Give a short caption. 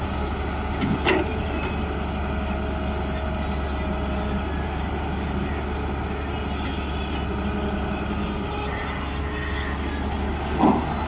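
Volvo wheeled excavator's diesel engine running steadily as it digs and loads soil. Scattered knocks and clatters from the bucket and falling earth.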